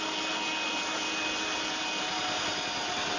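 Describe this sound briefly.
Anex AG-2049 meat mincer's electric motor running steadily with its vegetable-slicer drum attachment, slicing cucumber pushed down the feed chute.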